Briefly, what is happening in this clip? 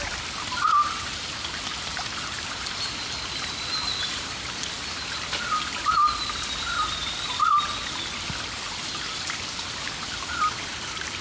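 A small stream trickling.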